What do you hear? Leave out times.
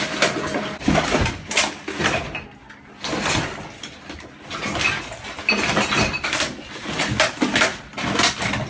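Fire debris crunching and clinking as a firefighter steps through a burned kitchen: scattered glass, metal pots and charred rubbish knock and scrape underfoot in irregular clatters.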